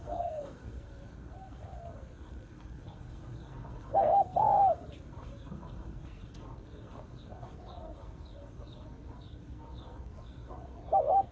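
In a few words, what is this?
dove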